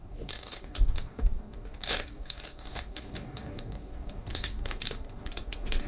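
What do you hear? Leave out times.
Foil wrapper of a Skybox Metal Universe hockey card pack crinkling and tearing as it is handled and ripped open, in several short bursts of crackling rustles.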